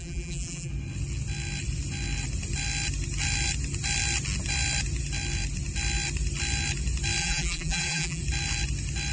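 Electromagnetic interference from a PCA9685 PWM servo driver board, picked up by a probe and heard as audio: a steady beat of short buzzy beeps about twice a second over a high hiss, with triplets that can just be heard within the beat.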